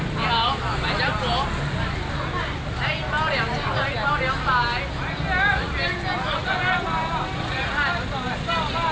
雙和市場, Wanhua Dist., Taipei City - Walking in the traditional market
Walking in the traditional market, traffic sound